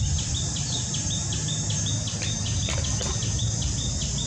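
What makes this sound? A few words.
insects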